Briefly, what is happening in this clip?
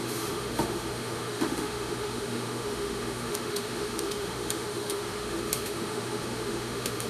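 A steady low hum, with soft rustles and a few light clicks as cotton patchwork pieces are handled and folded.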